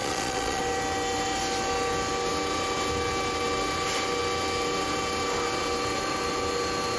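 Steady electric machine hum with several fixed tones over a low rumble, from an Amada HA-16S horizontal band saw running with no cut being made. There is a faint tick about three and a half seconds in.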